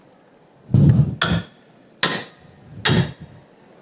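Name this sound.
clicks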